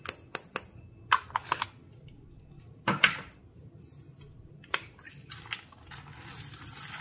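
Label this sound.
slime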